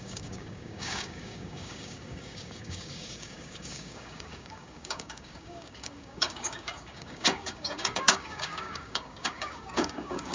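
Light metal knocks, clicks and scrapes as gloved hands shift the steel top plates of a homemade wood stove, coming thick from about halfway in after a quieter start. A few short bird chirps sound near the end.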